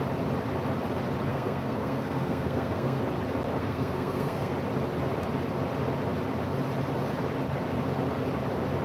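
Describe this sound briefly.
Steady, loud hiss with a low hum underneath: machine-like room noise that starts abruptly just before and holds unchanged.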